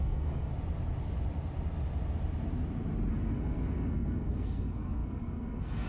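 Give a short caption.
Pickup truck engine and road noise heard from inside the cab while driving.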